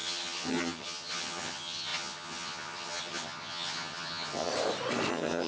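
Hands working damp sand and polystyrene beads in a glass bowl, a soft gritty rustle, under faint outdoor ambience with small bird chirps; a man's voice comes in near the end.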